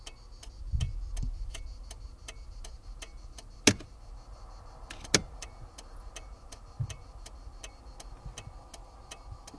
Sound effects > Vehicles
Ford 115 T350 - Turn indicator
August, Old, 115, Ford, FR-AV2, A2WS, 2025, SM57, Single-mic-mono, France, 2003, 2003-model, Van, Ford-Transit, T350, Tascam, Mono, Vehicle